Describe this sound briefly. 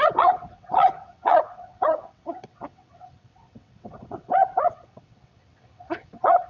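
Shetland sheepdogs barking excitedly in play, sharp short barks in quick runs with brief pauses between, demanding the thrown disc.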